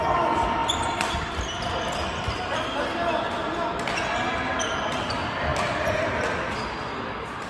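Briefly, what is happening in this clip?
Badminton doubles rallies in a large echoing sports hall: repeated sharp clicks of rackets striking the shuttlecock and footfalls on the wooden court, with voices and chatter from players around the hall.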